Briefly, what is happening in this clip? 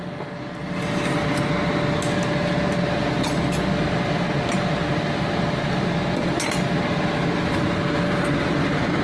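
A few sharp clinks of utensils and dishes against a stainless-steel pot and a plate as food is served.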